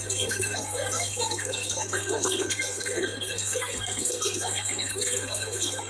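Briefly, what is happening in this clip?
Aquarium water trickling and dripping faintly over a steady low hum.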